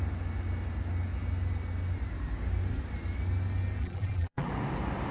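Steady low rumble of road traffic and a receding tram, with a faint wavering whine about one and a half to two and a half seconds in. The sound cuts out for an instant about four seconds in.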